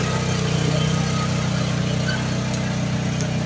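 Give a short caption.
Groundhog KH14G mini excavator's engine running steadily as the machine tracks along, towing a four-wheel dump trailer.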